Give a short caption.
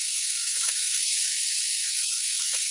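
Mushrooms sizzling as they fry in a little oil in a nonstick frying pan: a steady high hiss with scattered clicks and taps as more pieces are dropped in.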